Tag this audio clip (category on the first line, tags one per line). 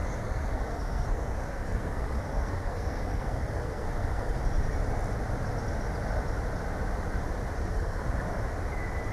Soundscapes > Nature
soundscape
field-recording
natural-soundscape
raspberry-pi